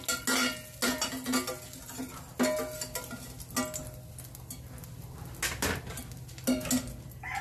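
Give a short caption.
Slotted metal spatula scraping and clacking against a stainless steel frying pan as fried tofu cubes are lifted out of hot oil.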